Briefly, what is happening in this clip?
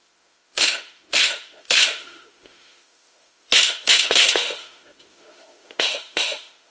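Rifle shots from an AR-style carbine, fired in quick groups of two to four, about twenty in all, with short pauses between groups as the shooter moves from target to target.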